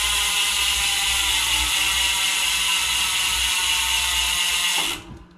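Mongoose Bolt R29 mountain bike's rear freehub clicking in a fast, steady buzz as the rear wheel spins freely. It cuts off suddenly about four and a half seconds in.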